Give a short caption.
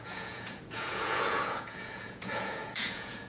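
A man breathing hard through a set of resistance-band biceps curls.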